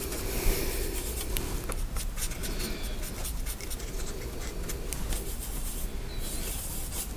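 Paintbrush scrubbing and dabbing in watercolour paint pans: a soft rubbing with many small ticks as the bristles and ferrule knock on the plastic pans, mixing black paint with blue.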